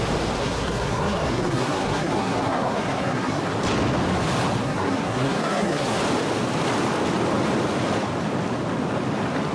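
Sea waves washing and wind blowing in a steady, fairly loud sea ambience, swelling briefly a couple of times.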